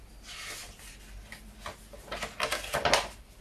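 Paper rustling as a folded leaflet is handled and opened: a soft brush of paper about half a second in, then a run of short crackles.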